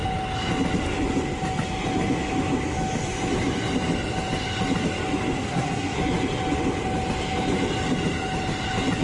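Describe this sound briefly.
KRL Commuterline electric trains (ex-JR 205 series) at level crossings.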